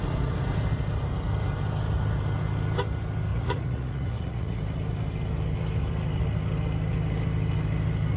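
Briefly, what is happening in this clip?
Car engine running steadily, with a low, even sound.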